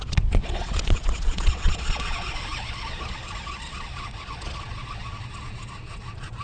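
Baitcasting reel being cranked to bring in a hooked bass: a steady whirring with a faint even tone. Two sharp knocks about half a second in, with a few smaller knocks just after.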